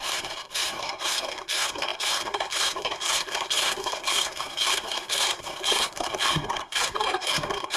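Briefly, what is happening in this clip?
Turning tool cutting a spinning jacaranda blank on a spring pole lathe: a rasping, scraping cut that pulses in a steady rhythm as the work spins back and forth with each treadle stroke.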